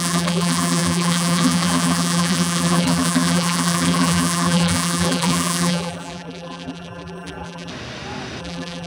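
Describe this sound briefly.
Mini rod pulling tractor's engine idling.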